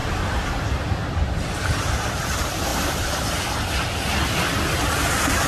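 Ocean surf breaking and washing, a steady hiss of white water that grows louder about one and a half seconds in, with wind rumbling on the microphone.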